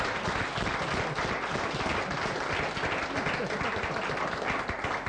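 Audience applauding steadily: a dense patter of many hands clapping.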